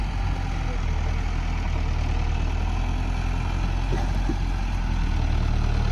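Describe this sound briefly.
Mahindra Arjun Novo 605 DI-i 4WD tractor's diesel engine running steadily under load as the tractor drives over a muddy bank into a flooded paddy field, a low, even drone.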